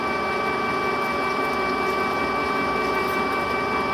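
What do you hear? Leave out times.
Metal lathe parting off a spinning aluminium workpiece, the parting tool squeaking with a steady high-pitched tone over the running machine. It is the sign of a dry cut that needs a little lubricant such as WD-40.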